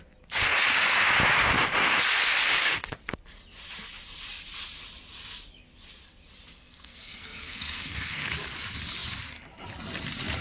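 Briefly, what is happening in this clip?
Plastic toy tractor and trailer pushed by hand over artificial grass.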